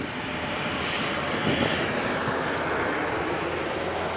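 Small high-wing twin-engine turboprop airliner running its engines at takeoff power on its takeoff roll: a steady engine noise with a low hum underneath.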